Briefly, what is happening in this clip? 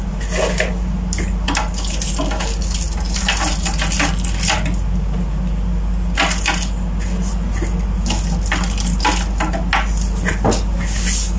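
Light taps and rustles of chopped walnuts being sprinkled over buttered yufka in a baking tray, scattered irregularly over a steady low hum.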